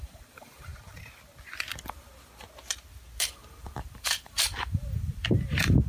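Pistol shots elsewhere on the range: a scattering of sharp cracks, the loudest about halfway through and near the end, with a low rumble near the end.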